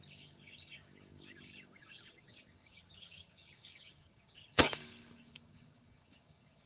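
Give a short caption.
Birds chirping steadily in the trees.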